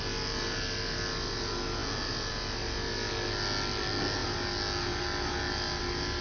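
Electric grooming clippers running with a steady hum as they shave a dog's heavily matted coat off close to the skin.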